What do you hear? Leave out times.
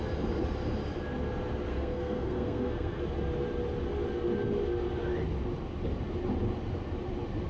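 Japanese E231 series 1000-number electric commuter train running, heard inside a motor car.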